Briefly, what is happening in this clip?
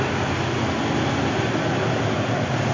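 Steady rumble of busy road traffic and moving-vehicle noise, with no distinct events.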